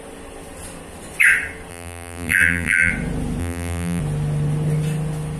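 Caged yellow-vented bulbul giving short, sharp calls: one about a second in, then two in quick succession a second later, each a brief falling note.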